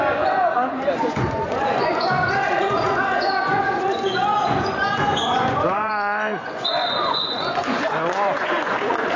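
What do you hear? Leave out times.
Basketball game in a school gym: a ball dribbling and bouncing on the hardwood floor amid players' and spectators' voices, echoing in the hall.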